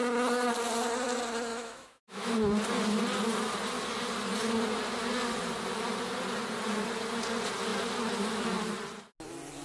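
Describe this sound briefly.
Bee buzzing: several separate recordings of a steady, droning buzz, each cut off by a short silence before the next begins, the pitch differing from one recording to the next. A brief loud swell comes just after the third recording starts.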